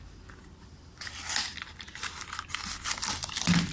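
Cardboard and plastic packaging being handled: a cardboard insert lifted out of the phone box and plastic-bagged accessories picked up, rustling and crinkling in irregular scrapes. It is faint for about the first second, with sharper rustles about one and a half seconds in and near the end.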